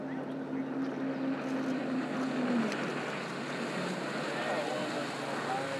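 Jet ski running across open water with its hull spray hissing; a steady engine tone drops away about two and a half seconds in.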